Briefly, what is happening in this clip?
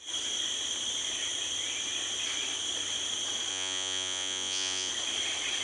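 Steady high-pitched chorus of rainforest insects, several shrill tones held together without a break.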